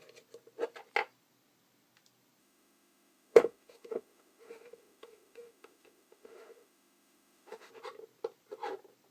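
Handling noises: scattered clicks, scrapes and rustles of hands working with wires, a plastic connector and a metal stepper-motor bracket on a wooden tabletop, with one sharp knock about three and a half seconds in.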